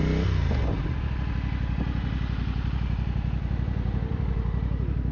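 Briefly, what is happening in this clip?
Motorcycle engine idling steadily close by.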